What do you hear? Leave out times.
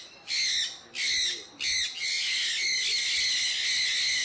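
A flock of sun conures screeching: shrill, harsh calls that overlap almost without a break.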